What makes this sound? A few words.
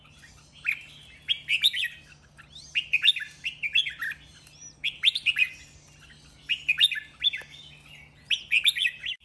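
bulbul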